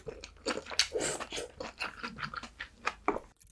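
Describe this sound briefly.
Close-miked wet chewing of kimchi sausage stew, with many quick, irregular mouth smacks and clicks throughout.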